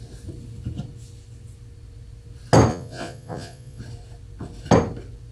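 Two sharp metal clanks about two seconds apart, with lighter clicks and taps between, as an adjustable wrench is worked on and taken off a brass valve nut held in a steel bench vise.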